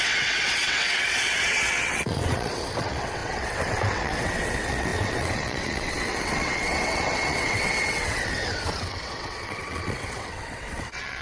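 Traxxas TRX-4 RC crawler with a Fusion Pro 2300kv brushless motor on a 2S battery, driving through dry snow. The motor gives a steady high whine that drops away around eight and a half seconds in, over the noise of the tyres churning snow, with a few low knocks. The sound changes abruptly about one and a half seconds in and again near the end.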